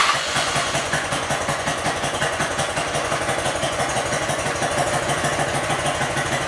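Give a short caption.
1998 Harley-Davidson Electra Glide Classic's 1340 cc Evolution V-twin starting and settling into a steady idle.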